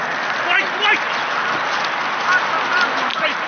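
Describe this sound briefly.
Distant, unintelligible shouts and calls from footballers across the pitch, over a steady background hiss of outdoor noise.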